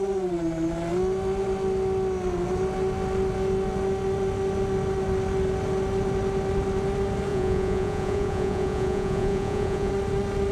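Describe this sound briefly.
Blackout 330 FPV quadcopter's four motors and propellers whining at a steady pitch, heard from the onboard camera.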